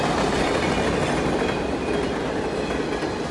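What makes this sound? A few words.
freight train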